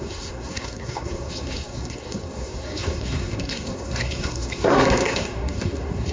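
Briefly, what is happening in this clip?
Water dripping in scattered drops.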